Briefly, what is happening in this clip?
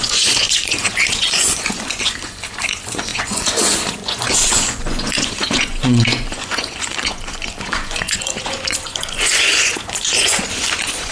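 Close-miked eating sounds of tandoori chicken: chewing and lip smacking with irregular wet clicks, as the roasted meat is pulled apart by hand.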